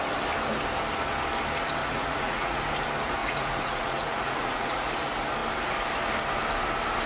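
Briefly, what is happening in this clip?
Bathroom sink faucet running steadily, its stream splashing over a glue trap held under the water in gloved hands.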